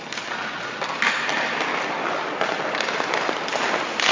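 Hockey goalie's skate blades scraping across the ice in several short hissing strokes as he pushes and shuffles along the crease, with a few faint knocks.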